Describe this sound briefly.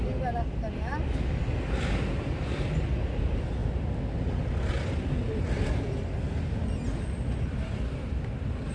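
Engine and road noise heard from inside a moving car: a steady low rumble with scattered knocks and bumps.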